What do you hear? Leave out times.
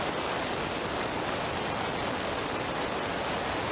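Steady rushing wind and wet-road noise on an action camera's microphone at highway speed, with the hiss of tyres on a soaked road surface. No engine note stands out.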